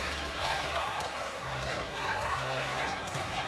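Basketball game sound from the arena: a ball dribbled on the hardwood court over a steady crowd murmur, with scattered short squeaks and ticks. The sound drops out for an instant at the very start.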